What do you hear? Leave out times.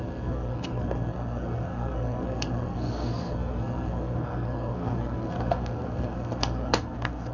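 Cooked king crab shell being picked apart by hand and eaten.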